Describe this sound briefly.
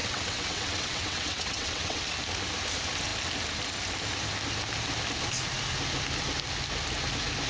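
Diesel dump truck engines running steadily at a low hum, under a steady hiss that sounds like rain.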